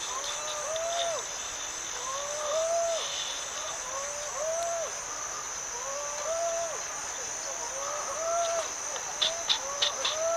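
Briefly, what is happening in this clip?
Insects trilling steadily at a high pitch.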